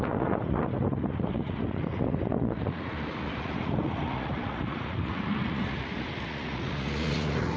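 Road traffic with a double-decker bus's diesel engine. The engine and tyre hiss build through the second half as the bus drives up and passes close by, and are loudest just before the end.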